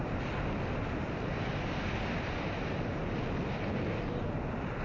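Steady, loud wind buffeting the action camera's microphone as the airflow of a tandem paraglider flight rushes past.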